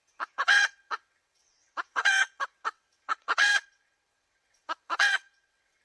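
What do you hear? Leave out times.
Red junglefowl hen calling.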